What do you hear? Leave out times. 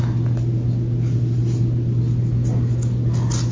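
Paper rustling as the pages of a tarot deck's guidebook are handled and turned.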